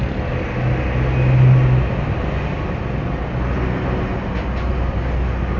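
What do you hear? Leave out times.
Road traffic passing close by: car and truck engines and tyres on the road.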